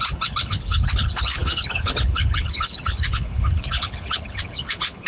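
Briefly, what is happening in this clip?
Birds chirping rapidly and continuously, many short calls overlapping, with occasional low rumbles underneath.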